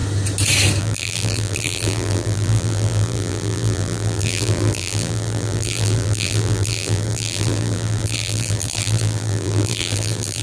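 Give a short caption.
Hand vegetable peeler scraping strips off a raw carrot in short strokes, often several in quick succession with brief pauses between, over a steady low hum.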